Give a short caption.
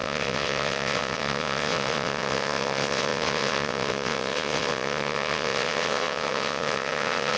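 Westland Sea King search-and-rescue helicopter hovering, its rotor and twin turbine engines running with a steady, unbroken drone.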